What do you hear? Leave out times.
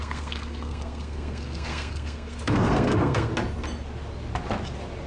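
Liquid being poured and splashing.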